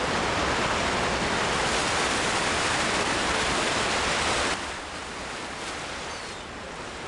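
Steady rushing of sea waves and wind, swelling slightly, then cutting off suddenly about five seconds in, leaving a much fainter steady hiss of room tone.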